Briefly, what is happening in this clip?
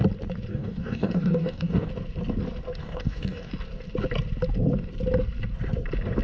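Underwater sound through a diving camera's housing.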